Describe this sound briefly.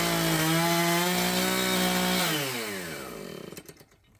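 Chainsaw running at high revs while cutting through the tree trunk.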